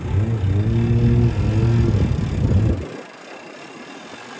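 A nearby motor vehicle engine running, its low drone rising and falling a little in pitch. It cuts off suddenly about three seconds in, leaving a quieter outdoor hiss.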